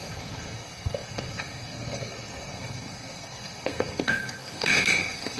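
A metal spoon stirring in a cooking pan of frying onion and ginger-garlic paste, over a faint sizzle; a few sharp clinks of the spoon against the pan start about four seconds in, the loudest two ringing knocks coming near five seconds.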